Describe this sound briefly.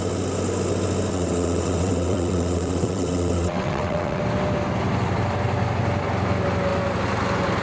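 Diesel engine of a rubber-tyred road roller running as the roller rolls over gravel, with a steady high whine.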